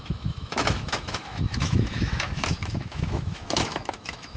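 Irregular clicks and knocks of hands and tools on solar racking and metal conduit, over a low, uneven rumble.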